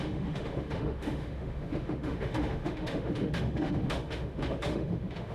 Qidu Dist., Keelung City - In the train compartment joint passage
In the train compartment joint passage, Traffic sound
Binaural recordings, Sony PCM D100+ Soundman OKM II